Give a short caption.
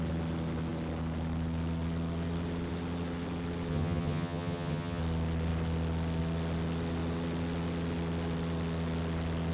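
Electric motor and propeller of an Easy Glider Pro RC motor glider, heard from a camera on board.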